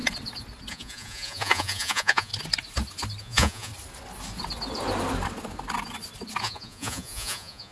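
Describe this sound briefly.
Irregular clicks, knocks and scraping from a pointed hand tool and hands working on the plastic and metal casing of a stopped Stihl MS 231 C chainsaw, picking caked sawdust and oily grime out from around the clutch.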